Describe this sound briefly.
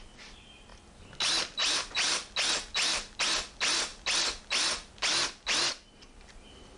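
A hammer strikes a 3/16 pin punch to drive a stuck roll pin out of a Porsche 912 clutch pedal shaft.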